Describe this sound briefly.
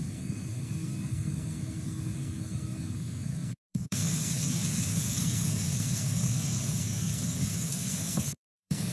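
Rushing floodwater and heavy rain in a flooded street, a steady loud rumbling noise, cut off abruptly for an instant several times.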